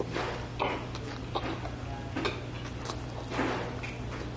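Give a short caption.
A man chewing a mouthful of rice and side dishes close to the microphone, wet mouth clicks and smacks coming irregularly, with crunchy bites into a raw cucumber slice. A steady low hum runs underneath.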